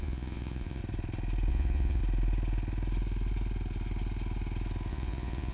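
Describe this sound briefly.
Honda CRF250 dirt bike's single-cylinder four-stroke engine through an HGS aftermarket exhaust, revving up and down while riding a rough trail, with clattering from the bike over the stones.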